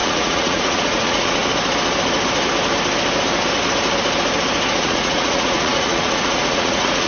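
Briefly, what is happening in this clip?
2022 Detroit DD15 inline-six diesel engine running steadily, with an even diesel clatter.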